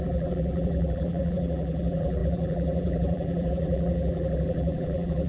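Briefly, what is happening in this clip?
Fishing boat's engine running steadily: a loud, even drone that holds the same pitch and level throughout.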